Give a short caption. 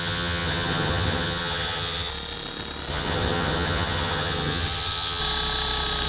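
Radio-controlled Hughes 300 model helicopter in flight, heard from on board: its motor and rotor make a loud, steady high whine.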